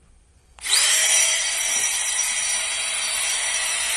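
Small electric inflator pump switched on about a second in. Its motor whine rises quickly to speed, then it runs steadily with a rush of air as it blows through a rifle barrel to cool it.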